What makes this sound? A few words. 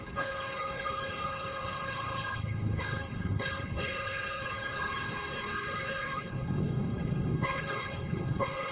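train horn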